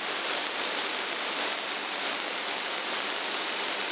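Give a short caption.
Steady hiss of static from an AM receiver tuned to CB channel 11 (27.085 MHz), with no voice coming through.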